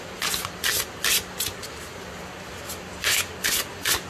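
A tarot deck being shuffled: short card snaps, several in the first two seconds, a pause, then a sharper, louder snap a little past three seconds in followed by two more.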